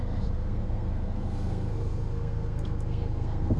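Steady low rumble of a Hyundai Grand Starex idling, heard inside the cab, with the car radio turned down low so its broadcast is only faintly heard.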